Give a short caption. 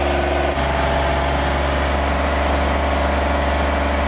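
Iseki Frontier 323 rice combine harvester's diesel engine running steadily. Its note steps a little a few times.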